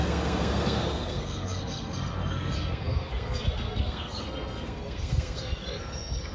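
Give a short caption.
Birds chirping and singing, with many short repeated calls, over a faint low rumble.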